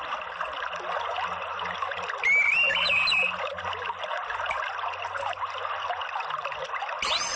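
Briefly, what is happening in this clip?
Orange-headed thrush giving short, high, chattering 'ngeriwik' calls, the type played as a lure to set a kept thrush singing.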